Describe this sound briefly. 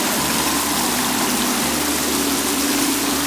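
Shallow river water rushing over rocks, with a faint wavering whine from the RC truck's electric motor underneath.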